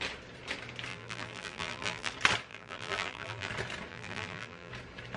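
Rapid, irregular clicks and clatters of kitchen utensils and containers being handled, with one sharper clack about two seconds in.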